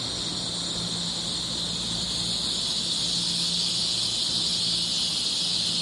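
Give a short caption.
Taiwan Railway EMU3000 electric train pulling into the platform and braking to a stop.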